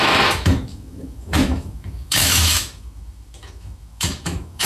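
Cordless drill-driver run in about five short trigger bursts, backing bolts out of a ride-on mower's hydrostatic drive casing. The last burst, near the end, is the loudest.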